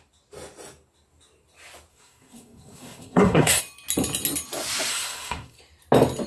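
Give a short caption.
Metal pizza tray knocking and clattering on a kitchen countertop as it is pulled and turned.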